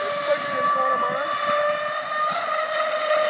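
Radio-controlled speedboat's motor running flat out, a steady high-pitched whine that rises slightly in pitch about two seconds in.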